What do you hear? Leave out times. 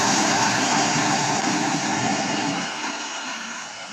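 Diesel engine of a Daewoo truck carrying a SANY concrete boom pump, running loudly as the truck drives up and past.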